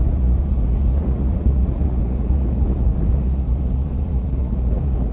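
Yamaha Tracer 9 GT's three-cylinder engine running at a steady cruise, its note holding nearly level under a low rumble of riding noise.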